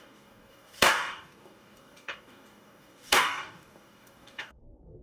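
Two sharp, loud cracks a little over two seconds apart, each fading over about half a second and followed about a second later by a faint click: a Tiberius T8.1 paintball marker on CO2, tuned to full power, firing a 6.2-gram breaker ball at a leather-covered ballistic gel block.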